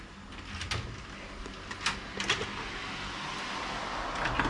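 A key being worked in a door lock: a few sharp clicks and rattles, about one, two and two and a half seconds in, over a steady low background hum.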